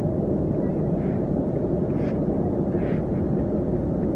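Steady low roar of an airplane in flight, unchanging throughout, with a few faint brief higher noises on top.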